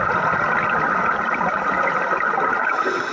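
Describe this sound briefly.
Scuba breathing underwater.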